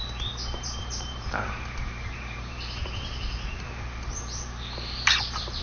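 A bird chirping in the background, with quick runs of short, high chirps at the start and again near the end. A low steady hum lies underneath.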